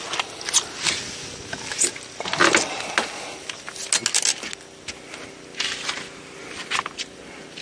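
Scattered light clicks, taps and rattles of handling, with a short cluster about four seconds in, over a faint steady hum.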